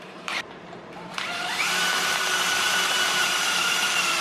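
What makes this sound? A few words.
cordless drill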